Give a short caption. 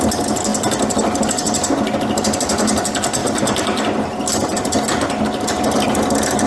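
Wood lathe running while a turning gouge roughs down a spinning log blank, the tool rattling rapidly against the wood as it knocks off the high spots of the still out-of-round blank, over the lathe motor's steady hum. The cutting eases off briefly a few times.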